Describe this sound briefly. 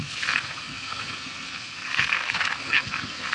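Kayak moving through floodwater: water splashing and lapping at the hull and paddle strokes dipping in, with scattered small knocks over a steady hiss.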